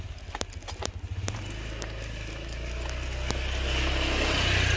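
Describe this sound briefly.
Footsteps clicking along a concrete alley path while a motorcycle comes up from behind and passes.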